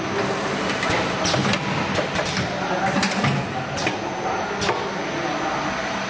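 Automatic sauce pouch packing machine running: a steady mechanical hum with repeated clicks and short hissing bursts from its moving parts.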